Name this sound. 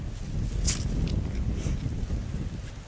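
fire steel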